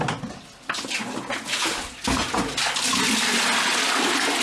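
A few knocks and clatter, then from about two seconds in a steady, strong rush of water pouring or gushing.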